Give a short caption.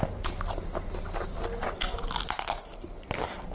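Close-up eating sounds of a person eating rice and fish curry by hand.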